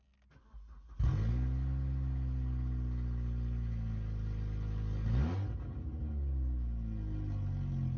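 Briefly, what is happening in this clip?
Opel Astra G's 1.8 X18XE1 16-valve four-cylinder petrol engine being started.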